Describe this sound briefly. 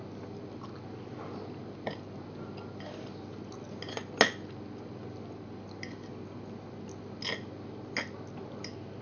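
A metal fork clinking and scraping on a ceramic plate while spaghetti is twirled and eaten: scattered short clicks.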